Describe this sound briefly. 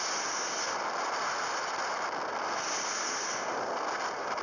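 Skis sliding and carving over firm, groomed piste snow: a steady hiss.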